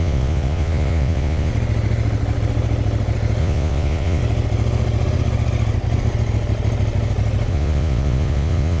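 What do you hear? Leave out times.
CFMOTO 800NK motorcycle's 799 cc parallel-twin engine running steadily, with no revving.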